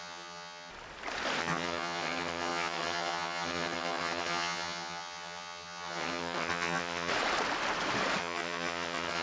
Soundscapes > Nature
250814 210715 PH Masasa beach at night
Masasa Beach at night. I made this recording at night, on a beautiful sand beach called Masasa beach, located in the south of Tingloy island, in Batangas province, Philippines. One can hear waves and wavelets lapping the sand, and a cricket in the background. Recorded in August 2025 with a Zoom H5studio (built-in XY microphones). Fade in/out applied in Audacity.
ambience, atmosphere, beach, calm, coast, cricket, evening, field-recording, island, night, ocean, Philippines, relaxing, sand, sea, seaside, shore, soundscape, tingloy, water, wavelets, waves